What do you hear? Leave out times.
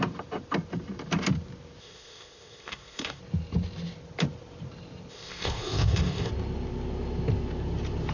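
A few sharp clicks and taps.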